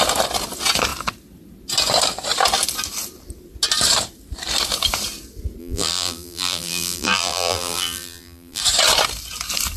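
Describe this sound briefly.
Hard objects being handled.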